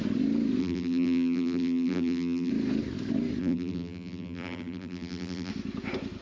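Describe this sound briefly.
Yamaha Ténéré 700's parallel-twin engine revving up and down again and again under load as the bike is worked up a steep rocky climb.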